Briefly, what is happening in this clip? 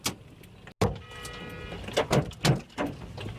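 Hailstones knocking on a car's roof and glass, heard from inside.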